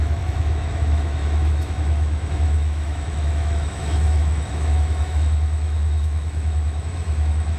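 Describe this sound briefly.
CSX diesel-electric freight locomotives rumbling past.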